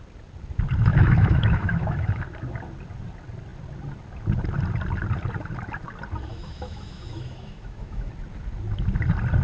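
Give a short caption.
Scuba diver breathing through a regulator underwater.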